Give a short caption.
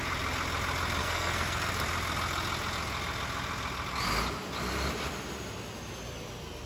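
DAF CF75.310 truck's 9.2-litre six-cylinder diesel idling steadily with a low hum.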